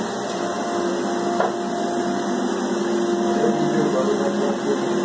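Spray foam insulation being applied: a steady hiss with a constant motor hum underneath.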